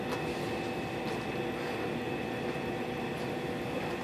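Steady hum of restaurant appliances and ventilation in a small room, with a few faint steady tones and occasional faint clicks.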